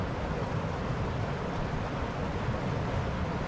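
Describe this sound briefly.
A large river rushing steadily, with a low, uneven rumble of wind on the microphone.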